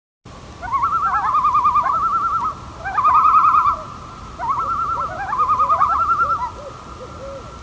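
Common loons giving quavering tremolo calls, several voices overlapping, in three bouts.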